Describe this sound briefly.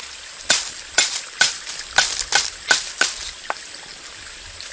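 Large knife chopping lemongrass stalks on a wooden chopping board.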